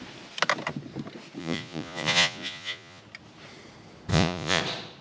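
Scattered clicks and knocks of keys and handling inside the Honda Civic's cabin as the ignition is switched on, then a single loud sound about four seconds in that dies away over about a second.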